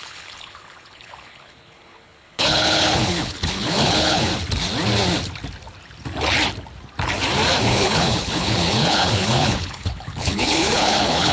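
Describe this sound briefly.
Electric motor and propeller of an RC model boat whining under throttle, the pitch rising and falling as the throttle is opened and eased off, over a hiss of water along the hull.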